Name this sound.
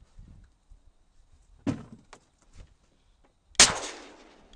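shotgun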